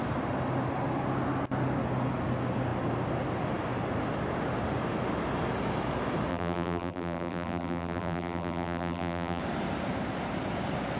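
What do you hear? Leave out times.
Steady outdoor roar of ocean surf and wind on the microphone.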